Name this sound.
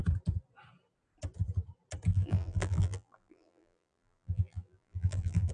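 keyboard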